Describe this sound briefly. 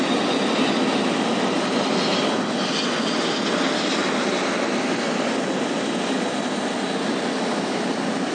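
Steady low rumble and hiss of engine noise.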